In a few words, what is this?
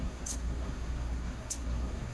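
clicks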